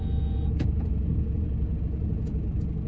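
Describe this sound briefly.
Truck engine idling, heard from inside the cab as a steady low hum.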